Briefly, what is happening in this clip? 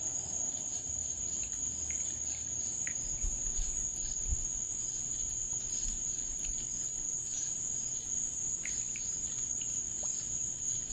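Night chorus of crickets: one steady, unbroken high-pitched trill.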